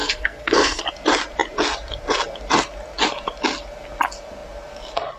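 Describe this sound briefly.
Close-up crunching and chewing of hard, crisp pink spoon-shaped cookies.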